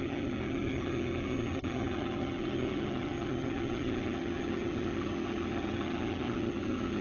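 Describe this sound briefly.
Motorcycle engine running steadily under load in first gear on a climb.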